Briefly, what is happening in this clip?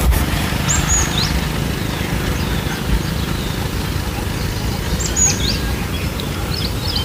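Forest birds chirping and calling, many short high chirps scattered throughout, over a low rumble with occasional thumps.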